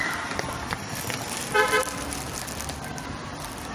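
A vehicle horn sounds two short toots in quick succession a little under two seconds in, over steady street noise.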